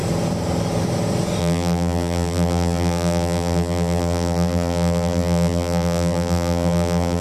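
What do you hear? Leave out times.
Steady drone of a Mooney single-engine light aircraft's piston engine and propeller, heard from inside the cabin in level flight, with an even pitch throughout.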